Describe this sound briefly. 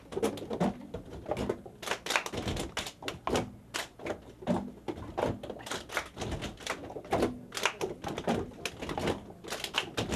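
Busy lab bench work: a steady, irregular patter of small clicks, taps and knocks of plastic labware, pipettes, tip boxes and tubes, handled by several people at once.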